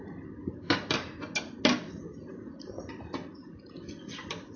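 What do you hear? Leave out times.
Metal cutlery clinking and scraping against a ceramic noodle bowl during eating.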